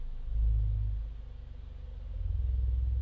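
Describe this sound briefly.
Deep low rumble that swells and fades in a few slow waves.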